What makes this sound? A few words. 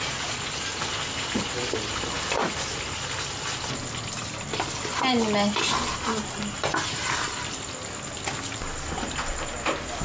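frying food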